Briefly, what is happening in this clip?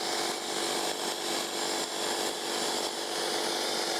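Graco Magnum Project Plus airless paint sprayer's electric piston pump running steadily in prime, circulating paint out through the drain tube.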